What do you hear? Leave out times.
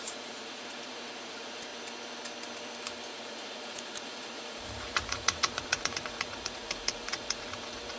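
Small metal parts of a wooden-bodied transitional hand plane clicking and rattling as they are handled and fitted on a workbench.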